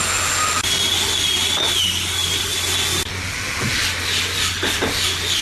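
Steady low hum of workshop background with a few light knocks and taps of wooden trim pieces being set in place and handled on a door frame. A faint, high, wavering whine runs for about two seconds, starting about half a second in.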